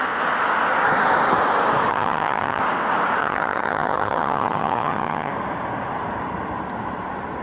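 A broad rushing noise of a passing vehicle, loudest about one and a half seconds in and fading slowly over the following seconds. Wind buffets the microphone near the end.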